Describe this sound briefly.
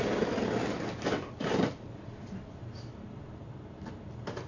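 Scissors slitting the packing tape along the seam of a cardboard box, in scratchy scraping stretches, with several sharp clicks and taps on the cardboard.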